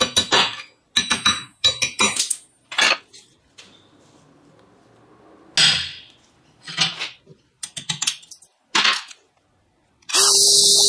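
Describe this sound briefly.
Ball-peen hammer tapping on steel, a run of sharp metallic strikes in two bursts.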